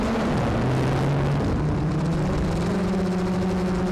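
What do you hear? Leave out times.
Electric motor and propellers of a camera drone, heard from on board: a loud, steady buzzing whine.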